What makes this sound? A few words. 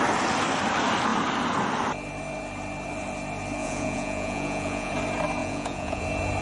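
machine hum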